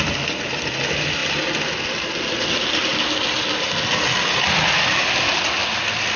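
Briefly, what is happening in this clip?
Model Hudson steam locomotive and a string of passenger cars rolling past on the track, wheels clattering with many fine clicks over a steady rolling noise.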